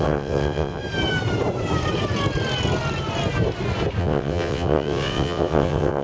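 WWII army trucks and a jeep driving past at low speed, engines running, with a gear whine that glides down in pitch about half a second in and rises and falls again near the end.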